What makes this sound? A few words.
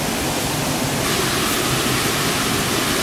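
hiss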